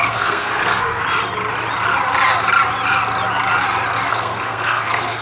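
A large flock of demoiselle cranes calling all at once: a dense chorus of many overlapping short calls, each rising and falling in pitch.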